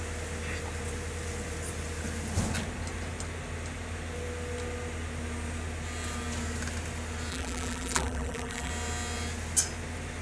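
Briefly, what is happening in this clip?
Heavy diesel engine running steadily at a low drone.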